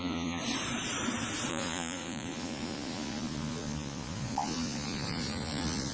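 Vegetables sizzling in a hot wok over a high gas flame that flares up around the pan: a steady hiss.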